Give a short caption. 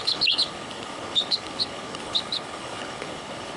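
Baby chicks peeping.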